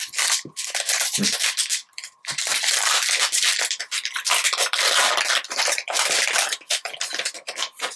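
Foil wrapper of a trading card pack crinkling and tearing as it is pulled open by hand, the crackling busiest and loudest in the middle.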